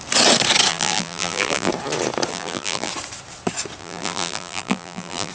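Knife slitting the packing tape along the top of a cardboard box. There is a ripping, scraping stretch about half a second in, then scattered clicks and scrapes as the blade works along the seam and the cardboard flaps are pulled open.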